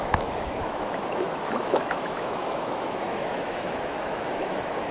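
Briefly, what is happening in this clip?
Steady rush of stream water running over rocky shoals.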